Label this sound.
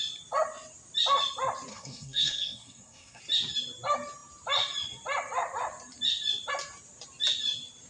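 dog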